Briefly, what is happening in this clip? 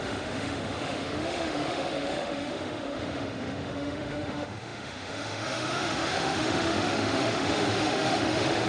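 A field of IMCA Modified dirt-track race cars running their V8 engines at racing speed, pitches rising and falling as drivers get on and off the throttle through the turns.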